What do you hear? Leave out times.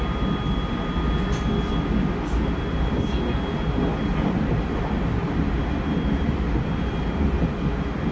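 Electric multiple-unit train running at speed, heard from just behind the driver's cab.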